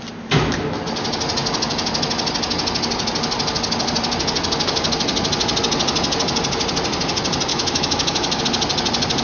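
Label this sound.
band saw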